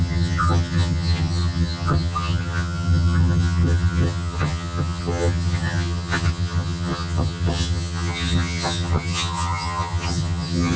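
Friesian × Sahiwal cross cow walking on dry dirt while being led on a chain: scattered hoof steps and light clicks over a low rumble.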